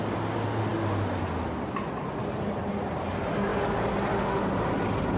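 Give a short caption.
Loud, steady city traffic noise with a low engine hum.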